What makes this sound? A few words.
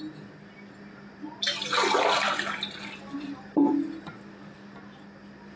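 pouring water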